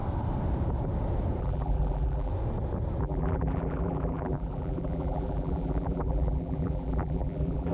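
Steady, loud wind rush buffeting the microphone of a rider moving downhill at about 23 mph.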